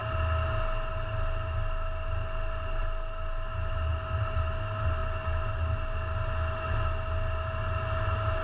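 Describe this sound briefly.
F-16 cockpit noise with the jet on the ground: a steady whine of several held tones over a low engine rumble, unchanging in loudness throughout.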